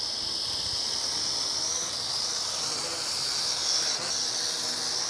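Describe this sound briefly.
X-31 Skyrider Shockwave mini quadcopter flying overhead, its motors and propellers making a steady high whine that wavers slightly in pitch as it manoeuvres.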